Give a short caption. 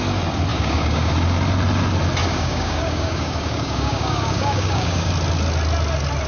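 Diesel tractor engines running hard under load, the revs swelling and easing several times, as a tractor bogged in loose sand strains to pull free and fails.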